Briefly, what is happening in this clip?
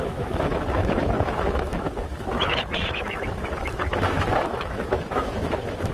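Strong tropical-storm wind gusting over the microphone and buffeting it, over the wash of heavy surf breaking on the beach.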